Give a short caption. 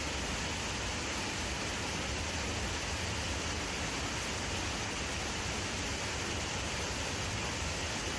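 Waterfall running steadily: an even, unbroken rush of falling water.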